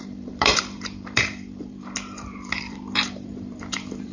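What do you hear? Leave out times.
Metal fork clinking and scraping against a plate of rice several times.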